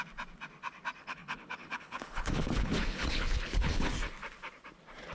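Hunting dog panting rapidly in quick, even breaths after the hunt. About midway, louder rustles and knocks join it.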